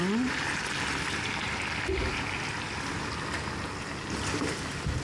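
Pan of chicken feet cooking in adobo sauce with white vinegar: a steady hiss of sizzling, bubbling liquid, with a couple of soft knocks.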